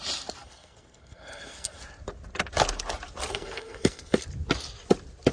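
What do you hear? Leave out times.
Keys jangling with a run of sharp metallic clicks and knocks as a front door with a brass deadbolt and knob is unlocked and opened.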